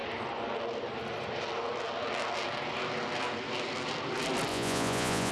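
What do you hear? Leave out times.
Jet noise from an F-22 Raptor's twin Pratt & Whitney F119 turbofan engines as the fighter manoeuvres in a flying display.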